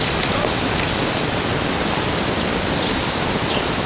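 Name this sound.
cat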